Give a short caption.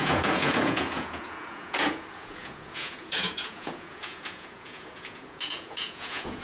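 A dish being lifted out of a microwave and handled: scattered sharp clinks and knocks of crockery.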